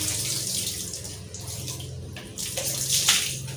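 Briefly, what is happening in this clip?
Water splashing and running in a small tiled bathroom, in uneven gushes.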